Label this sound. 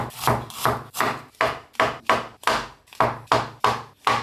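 chopping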